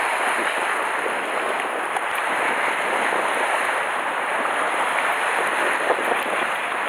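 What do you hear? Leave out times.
Sea swell washing and breaking against the rocks of a shoreline reef: a steady rushing of water.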